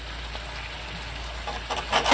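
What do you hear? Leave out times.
Meat chunks and onion sizzling steadily in oil in a cast iron skillet, with about four sharp clinks and scrapes of a metal fork against the pan as the meat is turned.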